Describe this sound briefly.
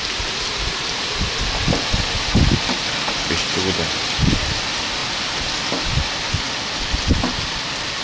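Steady rain in a thunderstorm.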